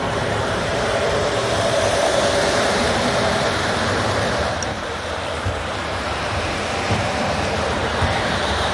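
Electric model train running along its track close by: a steady whirring hiss from the wheels and motor.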